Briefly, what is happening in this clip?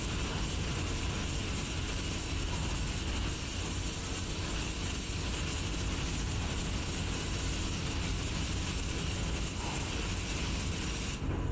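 Steady hiss of compressed air from a gravity-feed paint spray gun as it sprays, over the low rumble of a paint booth's ventilation.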